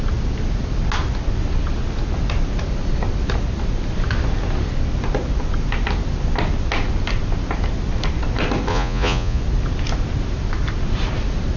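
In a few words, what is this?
screwdriver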